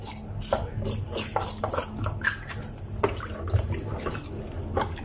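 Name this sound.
fish scraping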